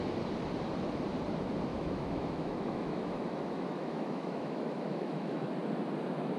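Ocean surf breaking and washing up onto a sandy beach: a steady rush of noise.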